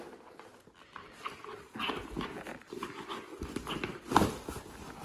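Rolled clothing bundles being stuffed into a small faux-leather backpack: fabric rustling and the bag's flap and straps knocking and clicking, with one sharper knock a little before the end.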